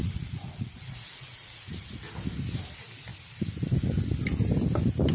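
Steaks sizzling on a grill grate, a steady faint hiss, under irregular low rumbling that grows louder over the last two seconds. A few sharp clicks come near the end.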